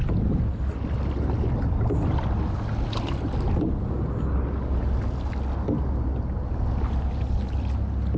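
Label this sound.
canoe paddle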